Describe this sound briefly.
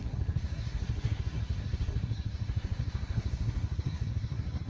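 John Deere 7530 tractor's six-cylinder diesel engine running steadily under load while driving Lely Splendimo front and rear disc mowers through grass. The higher-pitched machine tones fade as the tractor moves away, leaving a steady low rumble.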